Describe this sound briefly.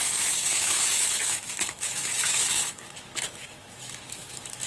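Black plastic bubble wrap and clear plastic lure sleeves crinkling and rustling as hands unwrap and handle them, in irregular spells with a few short quieter pauses.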